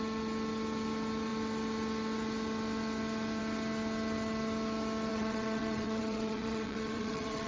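Hydraulic power unit of a scrap metal baler running, its electric motor and pump giving a steady hum with a stack of overtones while the hydraulic cylinder folds the press lid closed.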